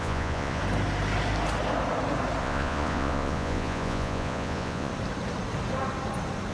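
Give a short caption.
Outdoor street ambience: steady road traffic noise.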